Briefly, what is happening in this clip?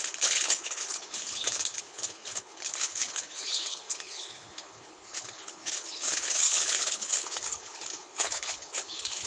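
Plastic and foil sweet wrappers crinkling and rustling as hands pick up, move and hold the packets, in irregular bursts with short quieter pauses.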